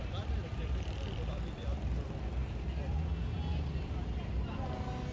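Speech into a handheld interview microphone over a steady low rumble of street noise.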